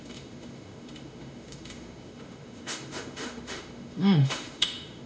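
Crawfish shells being cracked and peeled by hand: scattered small clicks, then a run of crackling snaps about three seconds in and one sharper snap near the end. A brief voiced 'mm' with a sliding pitch sounds just before that last snap.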